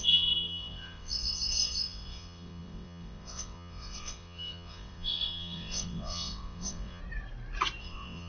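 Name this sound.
computer mouse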